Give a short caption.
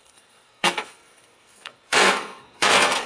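Plastic pouring pitchers of soap batter knocking against the metal work table and mold as they are handled and set down.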